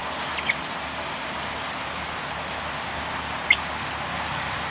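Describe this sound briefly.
Swamp ambience.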